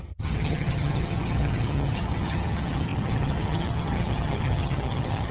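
Steady trickling water with a low rumble underneath, starting abruptly about half a second in.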